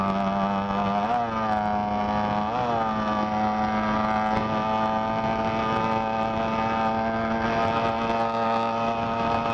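80cc two-stroke bicycle kit engine with a bare-pipe exhaust running at steady high revs under way, with two quick throttle blips about a second and a half and two and a half seconds in.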